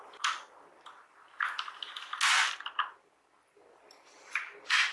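Sharp clicks and knocks from a compact mechanical keyboard being handled and lifted, with one loud knock about halfway through and a few lighter clicks before and after.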